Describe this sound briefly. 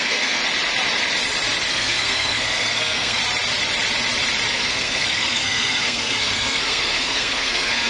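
Band sawmill blade cutting lengthwise through a large, very old teak log, a steady, continuous machine whine with the rasp of the cut.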